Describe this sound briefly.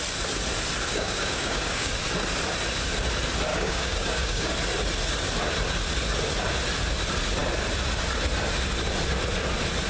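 Steam locomotive 1309, a 2-6-6-2 Mallet, moving slowly with its passenger train inside a rail tunnel. It gives a steady, loud rumble with a hiss of steam and some wheel clatter on the rails.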